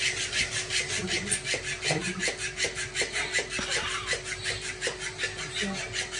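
A cat wrestling and kicking a plush toy fish: a steady rhythmic rasping at about six strokes a second, with scattered soft taps.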